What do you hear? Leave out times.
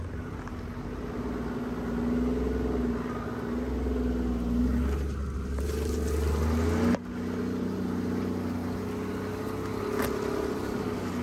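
Toyota Land Cruiser driving off-road, heard from inside the cabin: engine and drivetrain running with a low rumble that swells and eases.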